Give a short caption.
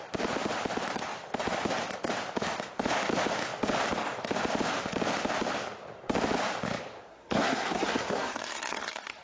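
Fireworks display.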